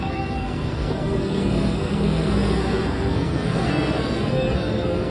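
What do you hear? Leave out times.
Busy multi-lane city road traffic: a steady, dense noise of vehicle engines and tyres, with brief engine tones standing out now and then.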